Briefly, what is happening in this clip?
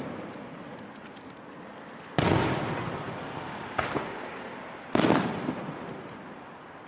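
Aerial firework shells bursting.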